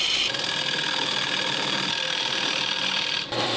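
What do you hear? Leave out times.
Bowl gouge cutting the inside of a spinning maple bowl on a wood lathe: a steady hiss of shavings coming off the wood, with two short breaks.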